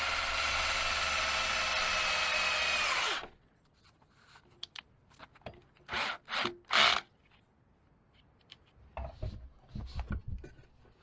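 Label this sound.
cordless drill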